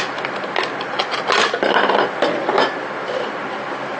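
Knife blade cutting through a thin plastic one-litre bottle, the plastic giving a series of sharp crackles and clicks over the first three seconds, loudest about one and a half seconds in.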